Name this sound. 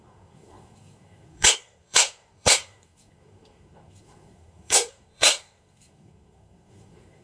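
hammer blows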